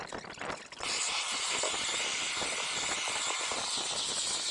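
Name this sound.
heat gun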